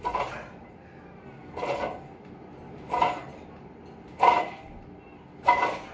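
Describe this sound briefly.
Weight plates and a loaded steel bar clanking with each rep of a seated overhead press.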